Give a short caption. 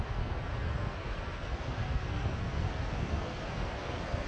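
Wind buffeting the microphone in steady gusts, over the wash of ocean surf breaking on the beach.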